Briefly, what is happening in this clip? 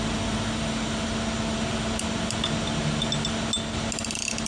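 Hand tools working an alternator's freewheel pulley.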